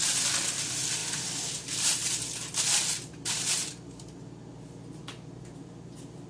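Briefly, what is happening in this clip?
Plastic wrap and aluminium foil crinkling and rustling as they are pulled off a raw lamb leg.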